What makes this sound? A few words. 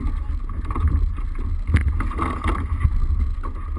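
wind and water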